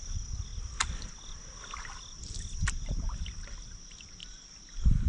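Kayak paddle strokes: the blade dips and splashes, and water sloshes against the hull, loudest from about four and a half seconds in. There are two light knocks early on, and a steady high-pitched insect drone runs underneath.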